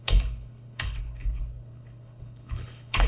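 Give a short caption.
Three separate clicks of computer input devices as an image is picked and inserted, the last the loudest, over a steady low hum.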